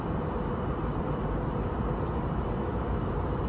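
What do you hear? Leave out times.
Steady cabin noise inside an Airbus A321 airliner during descent: its jet engines and the rushing airflow, with a steady hum running through it.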